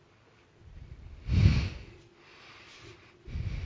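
A person breathing close to the microphone: one loud, short breath about one and a half seconds in, then a softer, longer breathy sound near the end.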